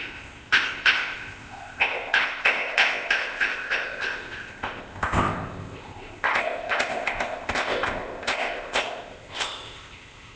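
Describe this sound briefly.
Metal rim door lock being worked by hand: a rapid, uneven series of sharp metallic clicks and pings, each ringing briefly.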